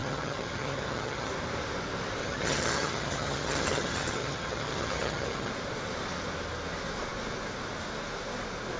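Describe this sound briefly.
A Dennis Trident 12 m double-decker bus driving along, heard from inside on the upper deck: steady engine and road noise with short knocks and rattles now and then.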